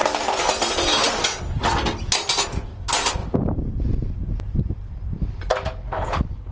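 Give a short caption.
Perforated steel car-hauler loading ramps dragged and scraped across concrete, in several rough scraping runs.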